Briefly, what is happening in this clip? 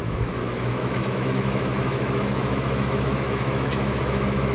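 A series of knocks and clatter from handling.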